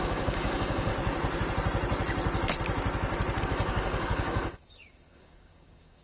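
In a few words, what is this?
slingshot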